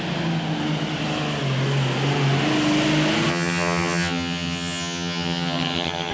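Turbocharged diesel engine of a super farm pulling tractor running hard and getting louder, then cut back abruptly about four seconds in. A high whistle then falls steadily in pitch as the turbocharger winds down.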